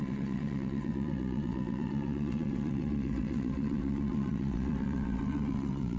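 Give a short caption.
Propane-fuelled Komatsu forklift's engine running, with a whine that rises and falls several times as it works.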